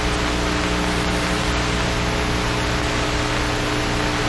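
Steady low hum with an even hiss: the background noise of an old film soundtrack. There are no clicks from the rifle.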